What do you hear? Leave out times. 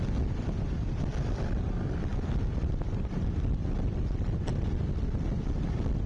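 Wind buffeting the microphone of a camera on a moving motorbike: a loud, steady rumble that drowns out the engine and the surrounding traffic.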